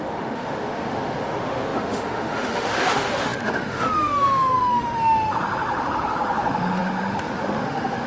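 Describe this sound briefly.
Police car siren heard muffled inside a car cabin.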